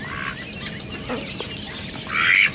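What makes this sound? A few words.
duck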